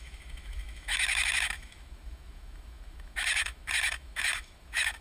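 Airsoft rifle firing on full auto: one burst of about half a second, then four short bursts about half a second apart, each a fast clatter of shots.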